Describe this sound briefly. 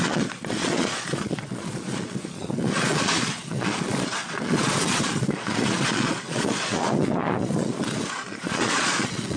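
Wind buffeting the microphone during a ski descent.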